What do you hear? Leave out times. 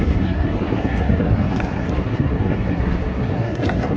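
Harbour ambience: a steady low rumble of motor yachts under way.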